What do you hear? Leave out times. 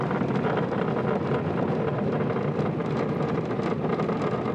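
Ride-on miniature railway train running along its track.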